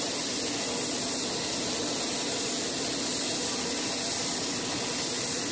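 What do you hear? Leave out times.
Steady mechanical roar with a constant low hum from running machinery, unchanging throughout.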